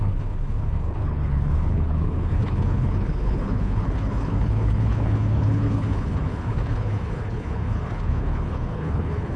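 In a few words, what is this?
car door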